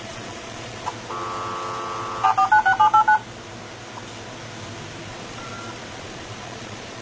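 US Robotics dial-up modem dialing out through its speaker: a click, then a dial tone for about a second, then about seven quick touch-tone digits. After the dialing, a faint steady line hiss while the call goes through.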